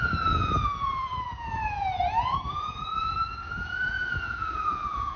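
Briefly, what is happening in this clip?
Emergency vehicle siren wailing.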